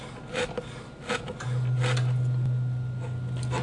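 A few knife strokes clicking on a wooden cutting board as sun-dried tomatoes are chopped. A steady low hum starts a little before halfway and continues, with a couple of further light clicks near the end.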